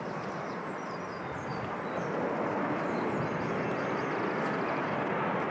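Jet airliner flying low overhead on the Heathrow flight path, its engine noise a steady rushing sound that grows gradually louder as it approaches.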